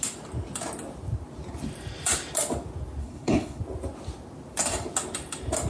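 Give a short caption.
Hands kneading a sticky peanut butter dough in a stainless steel mixing bowl: irregular clicks and knocks against the metal bowl.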